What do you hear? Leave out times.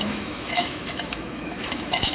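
Clicks and knocks of a circuit board being handled and set into a spring-loaded metal PCB holder, with small ticks throughout.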